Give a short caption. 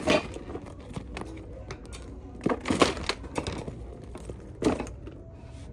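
Handbags and a heavy marble board being shifted around in a shopping cart, with a few sharp clinks and knocks against the cart amid handling rustle.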